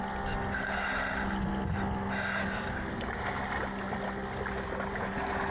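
Small boat's outboard motor idling with a steady hum, wind on the microphone, and two brief rushes of noise about one and two and a half seconds in.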